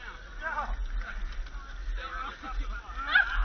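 Several people's voices calling out and shouting, with pitch sliding up and down, over a steady low rumble.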